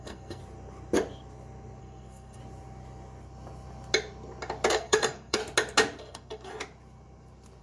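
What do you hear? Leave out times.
Tools working on the engine-mount bolts of an SR20 engine swap: scattered metallic clicks and knocks over a steady low hum.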